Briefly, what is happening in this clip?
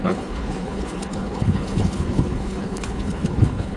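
Steady low hum of a parked car heard inside its cabin.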